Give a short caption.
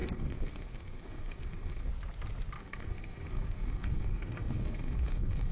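Wind rumbling on the microphone of a camera moving along.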